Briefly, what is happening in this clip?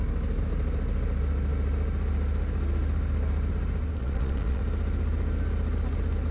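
Honda Africa Twin CRF1100L's parallel-twin engine running steadily at low revs as the motorcycle rolls slowly along.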